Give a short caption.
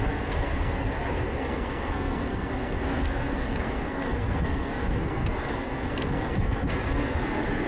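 Wind buffeting an action-camera microphone over the hum of mountain bike tyres rolling on grass and pavement.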